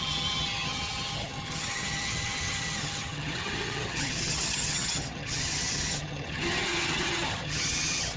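Huina 1593 RC excavator's small electric gear motors whining in a series of short start-stop spurts as the boom, stick and bucket move. Two sharp clicks come about halfway through.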